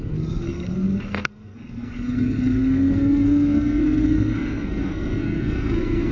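Zipline trolley's pulley wheels running along the steel cable: a whine that rises in pitch as the rider picks up speed, then holds steady, over a low rushing noise. A single sharp click about a second in.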